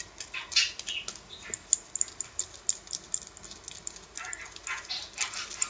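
A small piece of aluminium foil being crinkled and folded between the fingers, giving irregular crackles and ticks.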